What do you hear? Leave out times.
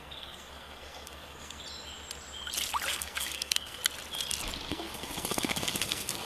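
Shallow creek water trickling steadily.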